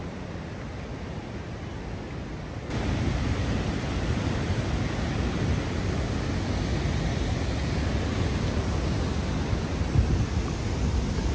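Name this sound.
waterfall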